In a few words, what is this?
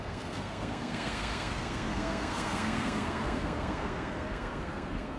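road traffic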